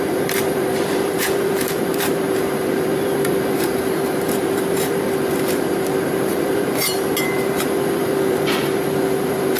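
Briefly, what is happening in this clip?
Metal spatula scraping and knocking on the stainless steel cold plate of an ice cream roll machine as a frozen sheet of sticky rice ice cream is scraped up into rolls, with scattered sharp clicks.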